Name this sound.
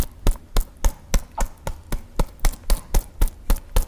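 skin patting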